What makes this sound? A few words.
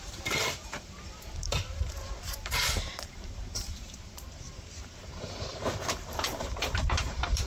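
aluminium foil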